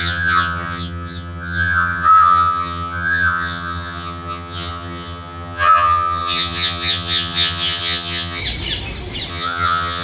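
Indian peafowl (peacock) giving two loud calls, about two seconds in and again about five and a half seconds in, the second the louder. Around them come shorter repeated rising calls and the rapid high chirping of small birds.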